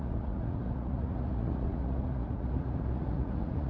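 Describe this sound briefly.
Motorcycle cruising at expressway speed.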